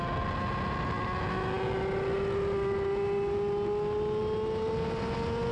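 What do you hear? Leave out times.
2019 Kawasaki ZX-10RR superbike's inline-four engine at race pace, heard onboard over rushing wind. Its note climbs and falls with throttle and gear changes through the corners and straights.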